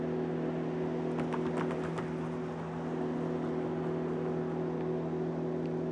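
A steady engine drone of several held low tones, unbroken and even in level.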